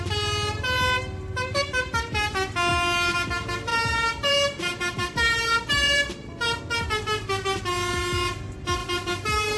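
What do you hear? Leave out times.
Basuri multi-tone horn on a large road vehicle playing a tune in quick, short notes that step up and down in pitch, over the low rumble of the vehicle's engine.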